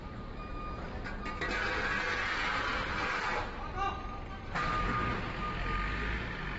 Dianchi Road, Shanghai - in the Street
Walking on the road, Garbage trucks are finishing the sound of garbage, Binaural recording, Zoom H6+ Soundman OKM II